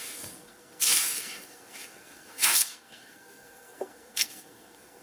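Compressed air hissing from a blow gun in several short blasts into the bore of a seized Brembo brake master cylinder, muffled under a shop towel, in an attempt to blow out the frozen piston. The piston does not budge.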